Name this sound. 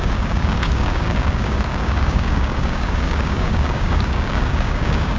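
rain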